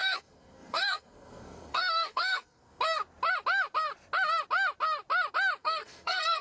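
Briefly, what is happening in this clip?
Snow goose call blown by a hunter.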